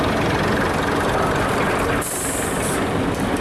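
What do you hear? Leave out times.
Steam locomotive at work with its train: a loud hiss of steam over the rumble of the train.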